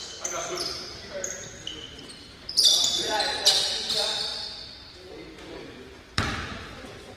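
Basketball game sounds in a reverberant gym: sneakers squeak in short high chirps on the hardwood floor and players' voices call out. A sharp thud comes about six seconds in.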